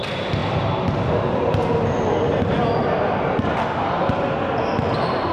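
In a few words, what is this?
referee whistle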